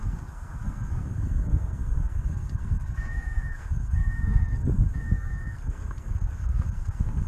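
Wind buffeting the microphone in gusts, with three short, identical high beeps about a second apart near the middle.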